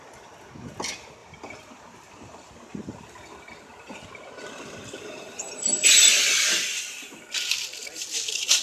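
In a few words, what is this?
tram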